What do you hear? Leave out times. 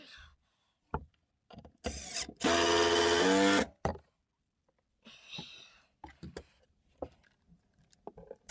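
Milwaukee cordless drill driver driving four small screws into a plywood board, one after another: each a short blip of the trigger.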